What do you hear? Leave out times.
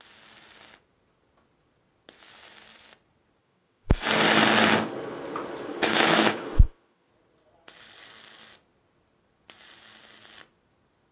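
Stick-welding arc crackling in short bursts as tack welds join thin steel strips: seven separate bursts.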